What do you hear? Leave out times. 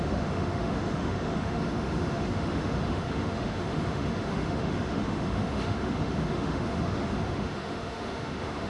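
2TE116 diesel locomotive's 16-cylinder diesel engines running as it creeps forward.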